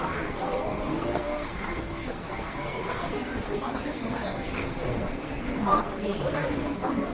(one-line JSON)
{"title": "晴光市場, Taipei City - soundwalk", "date": "2014-02-10 15:22:00", "description": "Walking through the markets and bazaars, Clammy cloudy, Binaural recordings, Zoom H4n+ Soundman OKM II", "latitude": "25.06", "longitude": "121.52", "timezone": "Asia/Taipei"}